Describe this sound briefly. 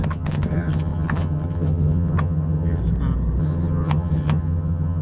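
Car interior noise while driving: a steady low drone of engine and tyres on the road, with scattered sharp clicks.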